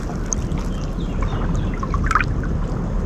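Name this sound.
lake waves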